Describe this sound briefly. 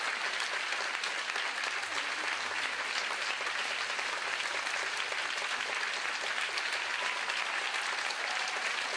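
Theatre audience applauding steadily, a sustained ovation of many people clapping at once.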